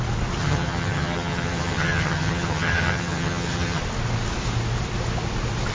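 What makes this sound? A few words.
bird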